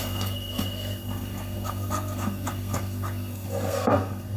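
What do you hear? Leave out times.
Hand whisk stirring a thick flour batter in a ceramic bowl: soft, rapid scraping strokes.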